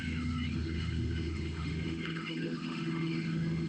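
A steady low mechanical hum, like a distant engine. Its lowest part fades about halfway through while a slightly higher steady tone carries on.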